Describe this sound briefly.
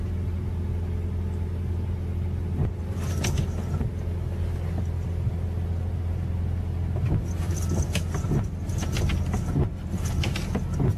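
Steady low drone of a car heard from inside the cabin.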